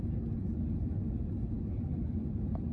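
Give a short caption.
Steady low rumble of engine and airflow noise inside an Airbus A380's cabin during descent, with a steady hum under it and a few faint whines sliding in pitch.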